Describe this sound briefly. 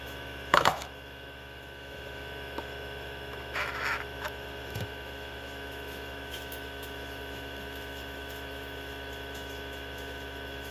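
Mini benchtop centrifuge's electric motor and rotor running at speed, a steady hum.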